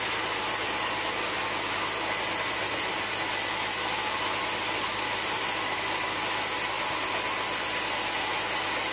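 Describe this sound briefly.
Horizontal band sawmill cutting lengthwise through a long, dry hardwood log: the band blade runs in the wood over the mill's steadily running motor, a continuous, even noise with a few held tones.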